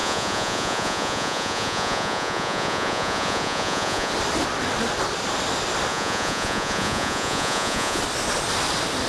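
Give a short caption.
Steady rush of airflow over the microphone of a camera mounted on the wing of a gliding electric RC sailplane.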